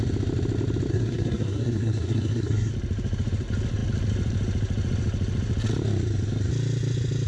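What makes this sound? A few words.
motorcycle engine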